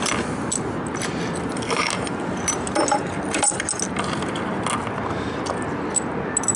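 Broken glass shards clinking and scraping against each other and a wooden board as gloved hands gather them up, a run of small tinkling clicks with a louder clatter of glass near the end.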